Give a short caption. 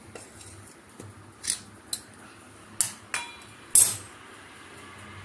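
Stainless steel coffee vessels clinking and knocking against each other and the counter, about seven sharp metallic clinks spread irregularly.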